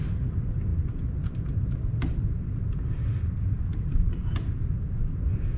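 Light, irregular clicks and taps of a hand tool working on a Halo locker's billet front differential case as a part is fitted back on, about a dozen in all, the sharpest a little over two seconds in. A steady low hum runs underneath.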